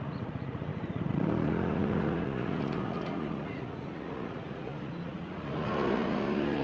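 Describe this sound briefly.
Motor vehicle engines running by on the road.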